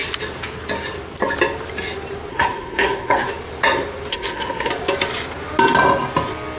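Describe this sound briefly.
Steel pots and kitchen utensils clinking, knocking and scraping on a stovetop: a run of light metal taps.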